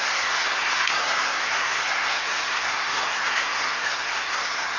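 Audience applauding, a steady clapping that slowly fades near the end.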